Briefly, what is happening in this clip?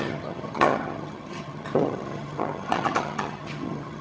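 Irregular sharp metal clanks and knocks, about a dozen, from glassblowing tools and a steel blowpipe being handled at the glassblower's bench.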